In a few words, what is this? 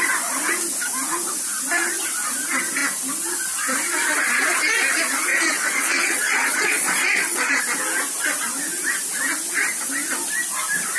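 duck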